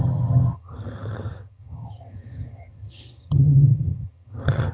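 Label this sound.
human chant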